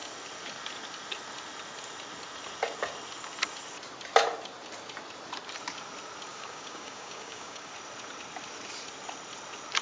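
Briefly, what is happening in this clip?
Mechanical analogue chess clock ticking.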